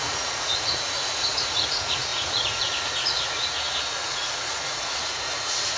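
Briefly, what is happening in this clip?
Steady outdoor background hiss.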